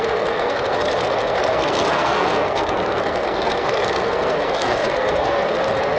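Tamiya Hornet RC buggy's brushed 540 electric motor and gearbox whining as it drives, the pitch wavering up and down with the throttle, heard from a camera mounted on the car. Under the whine runs a constant rattle of the tyres and chassis on rough, gritty asphalt.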